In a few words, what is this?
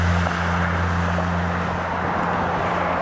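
diesel locomotive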